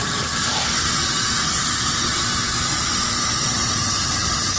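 Compressed air hissing steadily as it leaks past the piston ring end gaps of a Pontiac 400 V8 cylinder held under shop-air pressure. It is a small, normal amount of leakage, the sign of a cylinder that is already sealing well before the rings are broken in. A couple of faint ticks come through it.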